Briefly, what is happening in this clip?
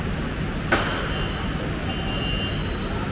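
LRT Jabodebek train at the platform: a steady low hum and rumble from the train car.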